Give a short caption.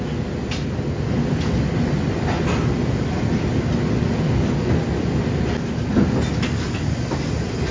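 Commercial wok range burner and kitchen extraction running with a steady rushing noise, with occasional clinks of a metal ladle against the wok.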